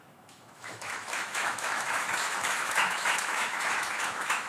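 Audience applauding, starting about a second in.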